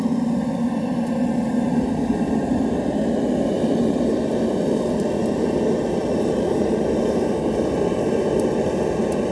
Sound effects > Other
LPG high heat furnace
High-heat LPG furnace operating at temperatures above 1000˚C. This audio was recorded using a ZOOM H2essential recorder.